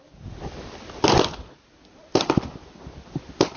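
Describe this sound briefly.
Exchange of paintball pistol fire.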